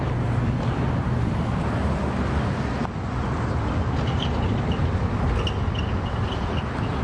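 Steady rumble of nearby road traffic. A few short, faint high chirps come in during the second half.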